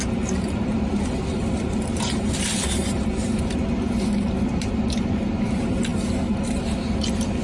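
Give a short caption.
Steady low hum in a parked truck's cab.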